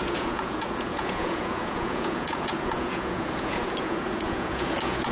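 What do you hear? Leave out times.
Light, irregular clicks and taps from handling the needle and presser-foot area of an antique Singer 28K hand-crank sewing machine.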